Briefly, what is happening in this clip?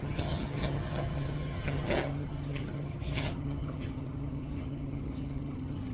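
Alexander Dennis Enviro200 single-deck bus's diesel engine idling steadily while the bus stands.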